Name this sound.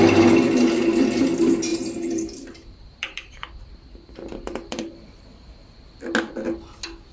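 wood lathe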